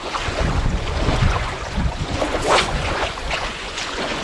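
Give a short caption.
Wind buffeting the camera microphone in uneven gusts, a low rumble that swells and fades.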